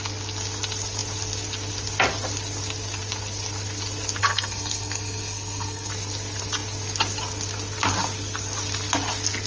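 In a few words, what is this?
frying eggs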